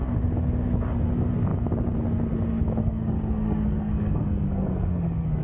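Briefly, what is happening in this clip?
Yamaha MT motorcycle engine and exhaust running on the move.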